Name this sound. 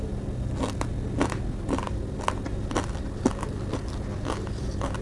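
chewing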